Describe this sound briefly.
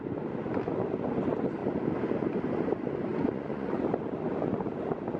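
Mondial Turbo Silêncio 40 cm 140 W fan running on its lowest speed.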